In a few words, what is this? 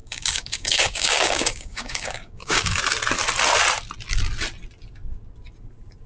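card pack wrapper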